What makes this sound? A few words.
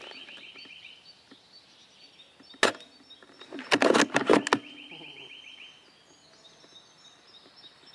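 airsoft rifle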